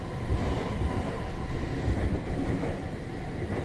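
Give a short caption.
JR West 287-series electric limited express passing on an elevated track.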